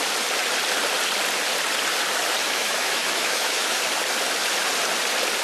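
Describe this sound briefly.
Mountain stream running over rocks in a small cascade: a steady, even rush of water.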